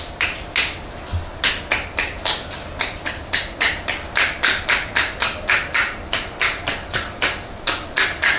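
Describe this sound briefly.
Percussive tapotement massage on a forearm.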